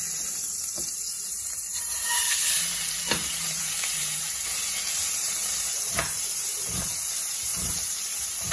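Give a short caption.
Beef burger patty sizzling in hot oil in a nonstick frying pan, a steady hiss.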